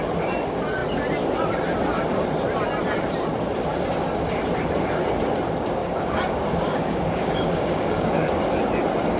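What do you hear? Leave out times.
Vintage BMT Standard subway car running at express speed through the tunnel, heard from inside the car: a loud, steady rumble of wheels on rail and running gear.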